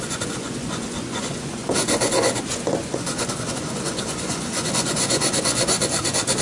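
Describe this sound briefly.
Pencil scratching on notebook paper as a drawing is shaded and coloured in, faint and irregular. A few sharp clicks stand out.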